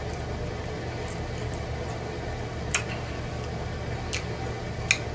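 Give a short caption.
Three sharp, wet clicks from a cheese-covered double cheeseburger being squeezed and handled, over a steady low hum.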